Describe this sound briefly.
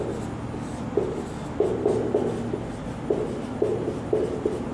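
Marker pen writing on a whiteboard: a series of short, irregular taps and strokes of the felt tip against the board.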